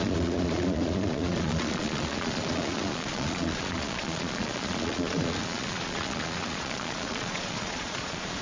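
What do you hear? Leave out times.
Steady rain on a surface.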